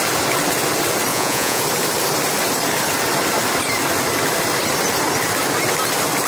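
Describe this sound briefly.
Container freight train rolling past close by: a steady, unbroken noise of its wagons' wheels running on the rails.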